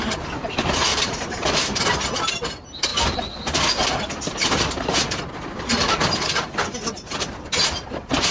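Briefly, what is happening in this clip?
Gallagher sheep-weighing crate in use: steel gates and frame clanging and sliding as lambs are run through, with hooves knocking on the crate floor.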